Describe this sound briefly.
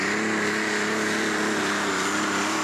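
A pulling tractor's engine running hard under load as it drags the sled down the track.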